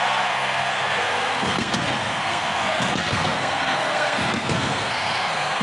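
Steady stadium crowd noise as heard in a football TV broadcast, the home crowd cheering a touchdown, with a few sharp knocks about one and a half, three and four and a half seconds in.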